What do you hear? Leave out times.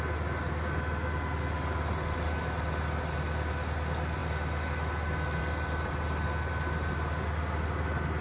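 1972 International Harvester 1468's V8 diesel engine driving the tractor.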